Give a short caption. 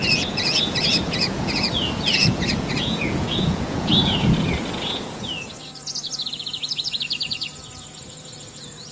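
American kestrel chick at its nest-box entrance giving rapid, high, evenly repeated calls over a loud rushing noise.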